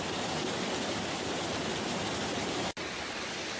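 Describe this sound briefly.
Mountain stream rushing over rocks in small cascades.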